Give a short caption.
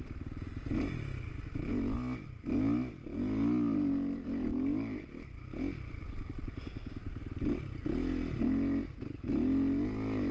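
Motocross dirt bike engine at hard throttle, its pitch climbing and dropping again and again as the rider accelerates and shifts, with a few stretches held steady at high revs.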